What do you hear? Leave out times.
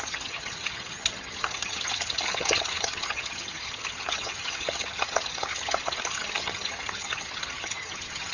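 Tabletop jug-and-pot fountain: a thin stream of water pours from a tilted jug into a pot and trickles into the basin below, a steady faint trickle full of small splashes and drips.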